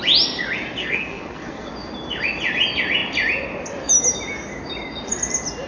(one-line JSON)
{"title": "Sydenhamm Hill wood - Sydenhamm Hill wood SE26", "date": "2010-04-16 15:52:00", "description": "Recorder during the flypath closure week due to the ash cloud.\nRecorder: Edirol R4 Pro\nMicrophones: Oktava MK-012 in Bluround® setup", "latitude": "51.44", "longitude": "-0.07", "altitude": "92", "timezone": "Europe/London"}